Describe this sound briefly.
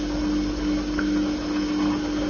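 Steady low hum over faint room noise.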